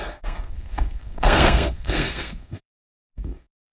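A man's breathy, wordless laughter close to the microphone, in several bursts of air, trailing off near the end.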